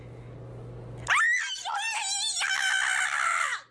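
A woman screaming in a very high-pitched, shrill voice with wavering pitch for about two and a half seconds. The scream starts about a second in over a low steady hum and stops just before the end.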